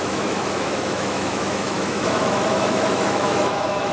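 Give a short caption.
Steam-hauled passenger train on the move: a loud, steady rumble of the train running on the rails.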